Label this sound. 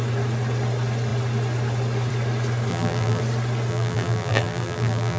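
machine hum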